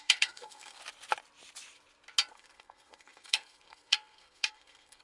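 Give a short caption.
Scattered light clicks, taps and rustles of anti-slip traction tape being handled and laid out on a steel motorcycle lift deck, with small objects clinking as they are set down.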